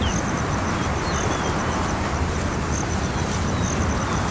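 Bush ambience: an insect chirping in a rapid, even pulse over a steady hiss, with a few faint, short bird whistles.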